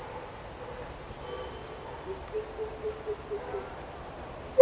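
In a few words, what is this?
train horn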